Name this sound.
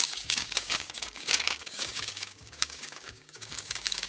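packaging wrap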